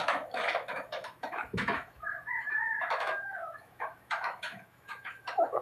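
Close-up eating with the fingers: chewing and lip-smacking with many small clicks, then a sip from a mug near the end.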